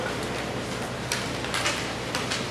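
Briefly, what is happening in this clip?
Indoor ball hockey rink ambience during a stoppage: scattered knocks and clacks of sticks and the ball on the playing surface.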